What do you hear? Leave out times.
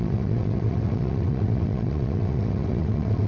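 Cummins ISL9 diesel engine of a 2010 NABI 40-SFW transit bus heard from on board, running steadily with a constant low drone.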